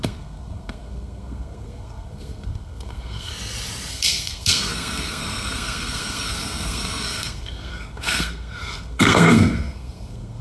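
Butane jet torch lighter clicked on twice and burning with a steady hiss for about four seconds while relighting a cigar. Near the end comes a loud, short rush of air lasting about half a second.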